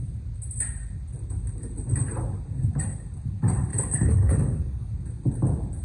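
Fencers' footsteps on a wooden sports-hall floor: a scatter of dull thuds and shuffles as they step and move during a bout, bunched most heavily a little past the middle.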